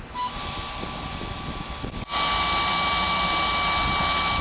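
Embraer EMB-314 Super Tucano single-turboprop aircraft flying past in formation: a steady engine drone over a low rumble, with a steady high whine that comes in about half a second in. The sound drops out for an instant a little over two seconds in, then returns slightly louder.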